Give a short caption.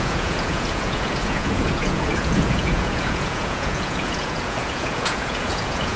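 Steady heavy rain falling.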